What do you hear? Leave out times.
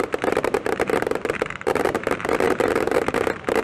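Forty-eight Pyroweb 'Bellis' F2 firework batteries firing at once: a loud, dense, unbroken barrage of shots and bursts, thinning only briefly a few times.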